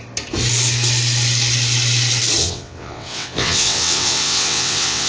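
Sloan sensor faucet running onto a stainless steel sink basin in two spurts of about two seconds each, stopping briefly in between as the hand moves under the sensor. A low hum runs under the first spurt.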